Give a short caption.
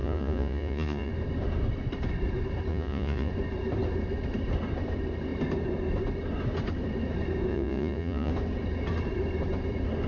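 Railroad motorcar running along the track: a steady, loud rolling rumble with a thin high whine, and scattered sharp clicks from the wheels on the rails.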